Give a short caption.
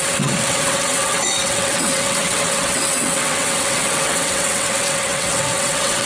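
CNC plate drilling machine's spindle running steadily as it drills small holes in a metal plate, with coolant spraying and splashing on the bit. A steady mid-pitched whine runs through the machine noise.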